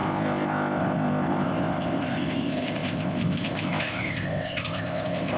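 Diesel engines of a JCB 3DX backhoe loader and a Mahindra 475 DI tractor running steadily while the backhoe digs and loads soil.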